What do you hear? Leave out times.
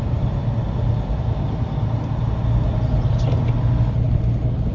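Semi-truck engine and road noise heard from inside the cab while driving at highway speed: a steady low drone.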